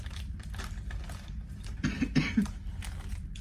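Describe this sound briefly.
Crunching and chewing on a thin, hard, spicy rolled corn chip, with short crisp snaps, while a foil snack bag crinkles in several bursts.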